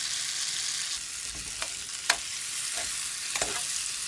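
Tomatoes and broccoli sizzling steadily in a frying pan, stirred with a metal slotted spoon that clinks and scrapes against the pan a few times, most sharply a little past two seconds in.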